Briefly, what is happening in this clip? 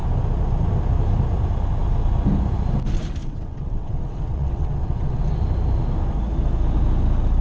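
Freightliner Cascadia semi-truck's diesel engine pulling at low speed, heard from inside the cab.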